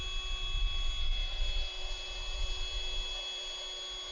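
Wind buffeting the microphone in an uneven low rumble, with a faint steady high-pitched whine underneath.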